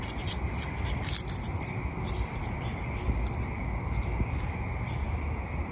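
Cardboard burning in a stainless steel biomass camping stove, crackling with many small irregular snaps and ticks over a steady low rumble.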